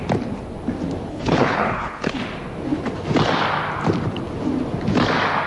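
A whip-like cord swung through the air: three long whooshing swishes with short sharp snaps between them.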